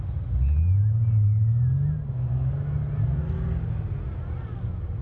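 Nissan Patrol GR's engine revving hard under load as it climbs through soft sand. The pitch rises steadily for over a second, drops back, holds, then dips and climbs again near the end.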